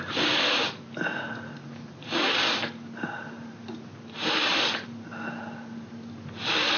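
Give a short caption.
An ill elderly man's heavy, laboured breathing.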